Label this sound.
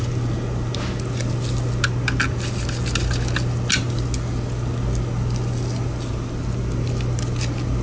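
computer mouse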